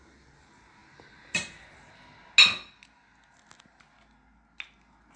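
A metal spoon clinking against kitchenware: two sharp clinks about one and two seconds in, the second louder with a brief ring, then a faint tick near the end.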